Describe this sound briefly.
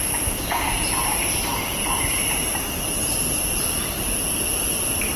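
Tropical forest ambience: insects buzzing in regular high-pitched pulses over a steady trill, with a few bird chirps and a low rumble underneath.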